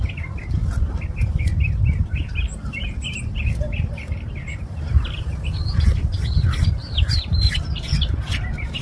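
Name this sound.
hose spray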